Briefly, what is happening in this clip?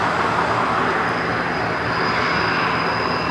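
Outdoor traffic ambience.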